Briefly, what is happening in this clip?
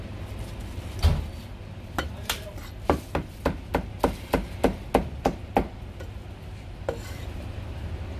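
Steel cleaver chopping marinated goose on a round wooden chopping block.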